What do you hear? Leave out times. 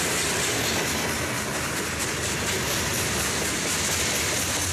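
Freight cars rolling past at speed: steel wheels clattering steadily over the rail joints.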